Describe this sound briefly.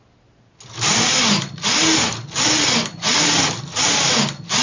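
Domestic flatbed knitting machine knitting plain rows, its carriage pushed back and forth across the needle bed. Each pass gives a rasping whir, with a brief dip as the carriage reverses at each end.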